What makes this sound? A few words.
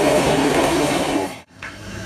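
blender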